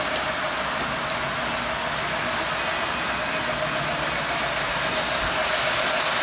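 Three-rail model trains running on their metal track: a steady whir of the electric motors and the wheels rolling on the rails, with a constant motor whine and a few faint track clicks.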